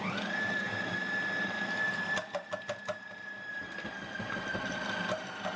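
Compact Cook Elite kitchen robot's motor and chopping blade spinning up to a steady high whine while it chops raw vegetables, with a few sharp knocks from around the middle onward. The whine sags slightly near the end.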